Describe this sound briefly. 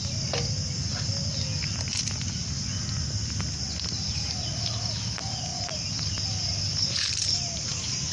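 Steady high chirring of insects, with a few sharp clicks and two short rustles as small snail shells are picked through by hand on dry ground.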